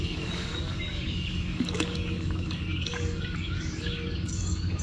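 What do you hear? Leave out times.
Wild birds chirping and calling over a steady low rumble.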